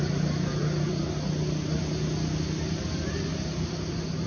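An engine running steadily: a low, even hum over a hiss, slowly easing off, with a faint high chirp about three seconds in.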